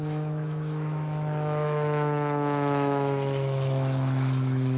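Aerobatic plane's engine running as it flies a smoke-trailing loop, its pitch sliding lower over a few seconds and loudest about halfway through.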